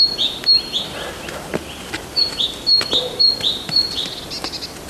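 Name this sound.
songbird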